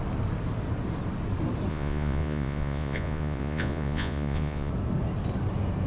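City street ambience: a steady low rumble of traffic, with three sharp clicks or knocks about three to four seconds in.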